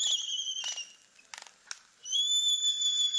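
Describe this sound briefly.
Laysan albatrosses in a courtship dance: sharp bill clacks, and two long, high whistled calls.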